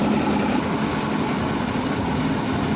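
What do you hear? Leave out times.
Small stationary single-cylinder diesel engine running steadily under load, belt-driving a concrete mixer's drum.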